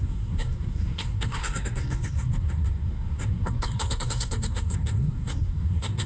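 Red squirrel chattering: runs of sharp, rapid chirps, about ten a second, in several bursts. It is the territorial call a red squirrel uses to scare off a perceived threat.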